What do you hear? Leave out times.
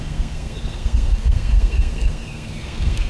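Outdoor ambience.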